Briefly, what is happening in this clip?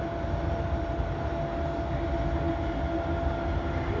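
Subway station escalator running with a steady low rumble and a constant thin whine from its drive and moving steps.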